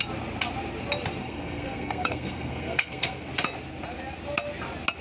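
Irregular sharp knocks of butchers' cleavers chopping beef on wooden stump blocks, over background voices.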